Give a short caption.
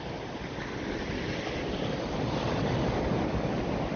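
Surf washing onto a sandy beach mixed with wind blowing across the microphone.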